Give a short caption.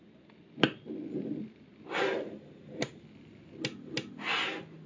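Small neodymium magnetic balls clicking and snapping together as layers are pressed into a block, with sharp single clicks, quick runs of clicks and short rattling bursts as rows of balls shift against each other.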